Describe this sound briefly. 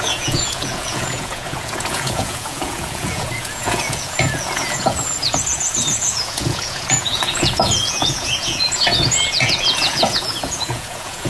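Wooden spoon stirring chicken and potato chunks through a thick simmering tomato masala in an aluminium pot: a steady sizzle and bubble, with now and then a sharp knock of the spoon against the pot. Short high chirps come and go in the background.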